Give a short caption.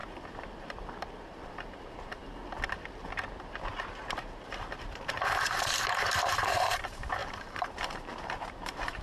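Mountain bike rolling over a dirt and gravel trail, with scattered clicks and rattles.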